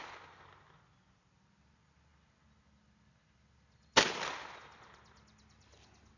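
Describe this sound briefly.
Ruger Charger .22 LR pistol fired unsuppressed.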